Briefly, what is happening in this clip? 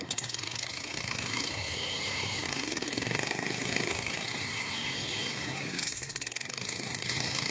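Generic electric demolition hammer (jackhammer) running continuously, its chisel pounding and breaking up a concrete curb.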